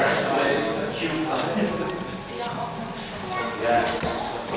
Weingarten, Deutschland - Waiting at the foyer
Waiting for an event to start, drinking a beer and watching the scene
glas, noise, speaking, people, waiting, background, talking
Weingarten, Germany